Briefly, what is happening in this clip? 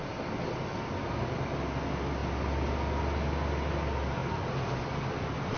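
Cabin sound of a 2009 NABI 40-SFW transit bus under way, heard from a rear seat: its Caterpillar C13 inline-six diesel running with tyre and road noise.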